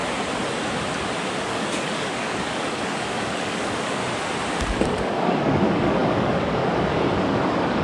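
River water rushing over rocks, a steady hiss that grows a little louder about four and a half seconds in, with a couple of faint knocks.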